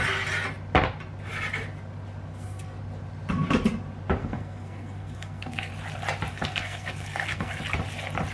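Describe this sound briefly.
Chopsticks stirring and beating ground fish paste mixed with chopped spring onions in a plastic bowl.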